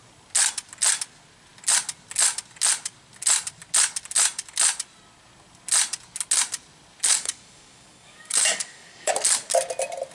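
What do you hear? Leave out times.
Crosman DPMS SBR CO2 BB rifle firing semi-auto, with blowback action: about two dozen sharp pops, fired in quick strings of two to six shots with short pauses between.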